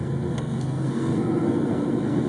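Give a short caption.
Road noise inside a moving car on a wet road.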